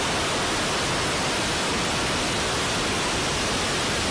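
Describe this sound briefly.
RC model jet's engine and rushing airflow heard through an onboard camera mic, a loud, even hiss-like roar.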